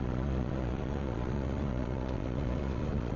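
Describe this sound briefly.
Diesel engines of a JCB 3DX backhoe loader and a Mahindra tractor running steadily.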